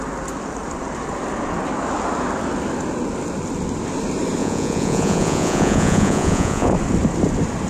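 Wind buffeting the microphone in a steady rush that swells about two-thirds of the way in and gusts hardest near the end.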